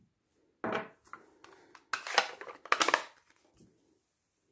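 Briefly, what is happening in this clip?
Hard plastic stamping supplies, a clear acrylic stamp block and an ink pad case, being handled and set down on a craft mat.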